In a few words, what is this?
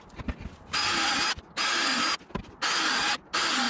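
cordless drill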